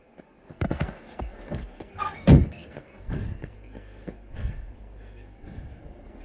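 Night-time crickets chirping in a steady pulsing trill, with a series of dull thumps over it, the loudest about two seconds in.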